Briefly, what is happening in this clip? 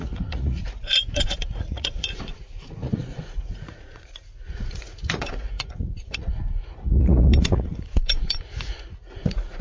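Steel rigging hardware (a shackle and hooks on recovery straps) clinking and knocking as the straps are rigged on a crashed car.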